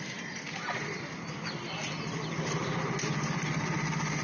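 Motorcycle engine running as the bike approaches along the road, growing steadily louder.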